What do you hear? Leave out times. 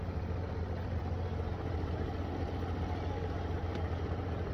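Inboard diesel engine of a wooden abra water taxi running steadily under way, a loud, even low drone.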